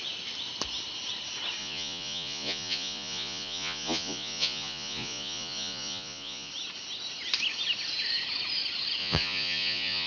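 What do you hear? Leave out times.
A chorus of insects.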